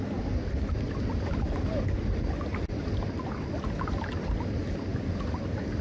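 Wind buffeting the microphone, a steady rushing noise with irregular low rumbles, with faint scattered small clicks and scrapes.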